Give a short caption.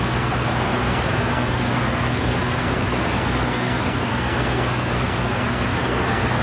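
Cessna 172 single-engine light aircraft in flight: a steady rush of wind and engine noise.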